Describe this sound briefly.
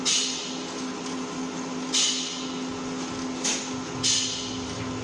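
Automated argon-arc (TIG) welding machine at work: a steady electrical hum.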